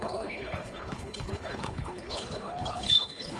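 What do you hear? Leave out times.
A basketball bouncing on a hard outdoor court, with scattered knocks and voices from players and onlookers calling out.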